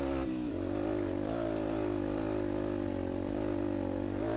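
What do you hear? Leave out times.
Yamaha dirt bike engine running under load on a trail climb, its pitch rising and falling with the throttle.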